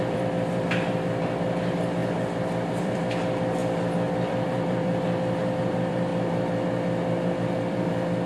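Steady mechanical hum with a constant tone, with a few faint clicks from a carbine being handled about one second and three and a half seconds in.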